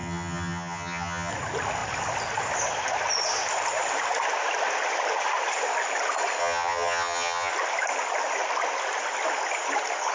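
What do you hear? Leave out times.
Running water of a small stream babbling steadily while songbirds chirp.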